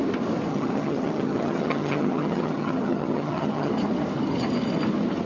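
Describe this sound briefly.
A 12-inch gauge live-steam Shay train running steadily along its track, a continuous running noise with a few faint clicks scattered through it.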